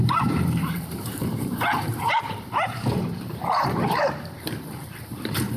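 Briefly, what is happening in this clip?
A pack of black mouth cur hog dogs growling and worrying a plastic wheelbarrow.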